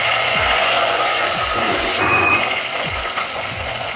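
Raw mutton sizzling as it lands in hot coconut oil in an aluminium pressure cooker: a steady frying hiss. About two seconds in there is a brief louder clink with a short ring.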